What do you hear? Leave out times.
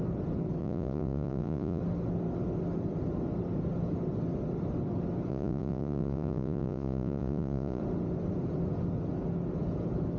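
Twin Yamaha 250 outboard motors running at a steady cruise, a constant engine drone with an even rush beneath it and no change in speed.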